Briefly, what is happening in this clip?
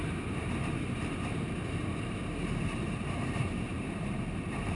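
Steam-hauled passenger train rolling across a steel truss railway bridge: a steady rumble of wheels and cars.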